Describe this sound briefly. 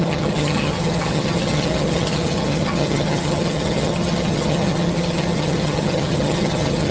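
Lumag HC10 wood chipper's engine running steadily.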